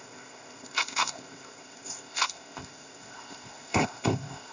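Computer keyboard keys tapped one at a time while code is edited: about six short, faint clicks, a close pair about a second in, one near the middle and three near the end.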